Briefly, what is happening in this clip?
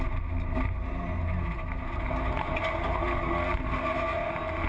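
Rally car engine heard from inside the caged cabin, running hard at speed, its pitch rising and falling as the driver accelerates and shifts. Tyre and road noise sit underneath.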